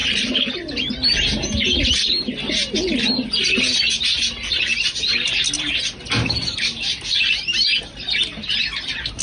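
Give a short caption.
Several domestic canaries singing and chirping at once, a dense, continuous chatter of trills and twitters.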